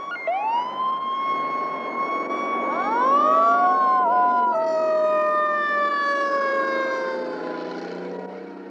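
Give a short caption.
Emergency vehicle sirens. First, several overlapping wails rise in pitch again and again.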